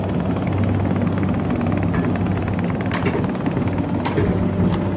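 Mountain coaster cart rolling slowly along its rail track: a steady mechanical hum with fine rapid clicking, and a few sharper clacks in the second half.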